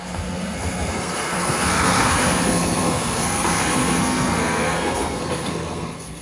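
CrossCountry Class 170 Turbostar diesel multiple unit passing close by over the level crossing: the drone of its underfloor diesel engines and the rumble of its wheels on the rails swell up, peak in the middle, and fade away near the end.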